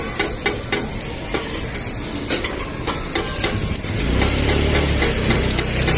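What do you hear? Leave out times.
Egg martabak wrapped in spring-roll skin frying on an oiled flat steel griddle, sizzling, with metal spatulas scraping and clicking against the griddle as it is pressed and turned.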